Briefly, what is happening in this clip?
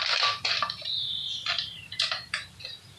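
Light metallic clicks and a short scrape as a timing chain guide and its bolt are fitted by hand on the front of a 2.2 L Ecotec engine.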